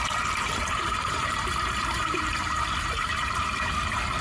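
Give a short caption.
Water pouring from a watering can's spout into a glass tank of water, a steady splashing trickle as the tank is refilled during a water change.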